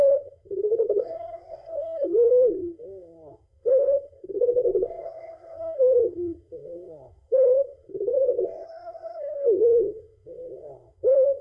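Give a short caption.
Female puter pelung, a domestic ringneck (Barbary) dove, cooing to call a male: a short note.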